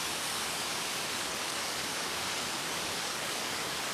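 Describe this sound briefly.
A waterfall splashing down onto rock in a narrow gorge, a steady rushing water noise.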